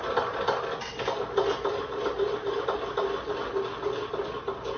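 Hand-cranked screw jack of a manual outboard jack plate being wound, shifting the outboard motor's height: a steady mechanical whir with many small clicks from the turning crank and screw.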